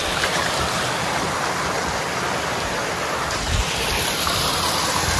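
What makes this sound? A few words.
creek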